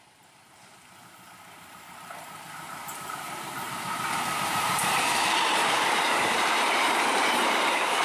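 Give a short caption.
KAI passenger train hauled by a diesel locomotive approaching at speed.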